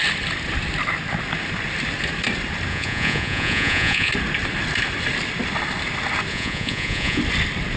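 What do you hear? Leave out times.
Water rushing and splashing against the hull of a moving inflatable boat, with wind on the microphone.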